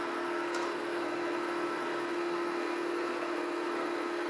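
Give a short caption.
Milling machine spindle running steadily with an end mill turning, as the table is raised to touch the cutter off on the workpiece.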